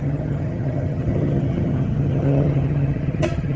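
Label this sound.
road traffic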